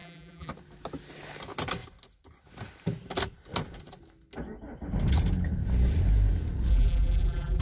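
A few clicks and knocks in the car's cabin, then about five seconds in the Opel Astra H's engine is cranked, catches and settles into a steady idle after stalling.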